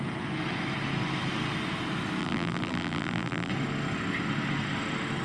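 Steady drone of heavy diesel farm machinery, a John Deere 8285R tractor pulling a forage wagon with a John Deere 8600 self-propelled forage harvester working close by, a steady whine running over the engine rumble.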